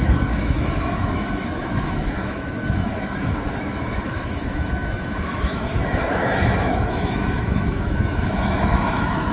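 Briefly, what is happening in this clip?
Airliners at the terminal giving off a steady, distant engine whine, over uneven low rumble from wind on the microphone.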